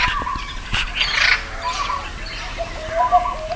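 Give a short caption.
Small birds calling: a busy scatter of short chirps and twitters.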